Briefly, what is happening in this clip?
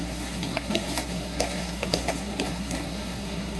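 Fountain pen nib drawing a heavy, wet line on paper.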